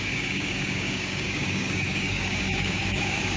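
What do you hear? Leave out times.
Automatic aluminium corner-cleat cutting saw running, its circular blades spinning and cutting aluminium extrusion into corner keys.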